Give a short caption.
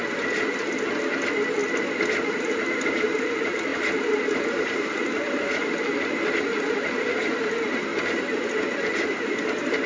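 Rostock delta 3D printer running: its stepper motors whine steadily as the hot end moves over the print.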